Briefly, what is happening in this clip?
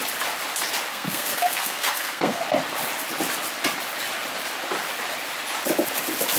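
Paintbrush strokes scrubbing black paint onto a plywood speaker cabinet: irregular brushing scratches, with a few duller knocks of the brush and handle against the box.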